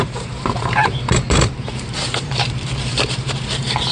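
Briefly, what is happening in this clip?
Handling noise: a smartphone set down on a hard plastic lid and a cardboard box picked up. A quick run of clicks and taps.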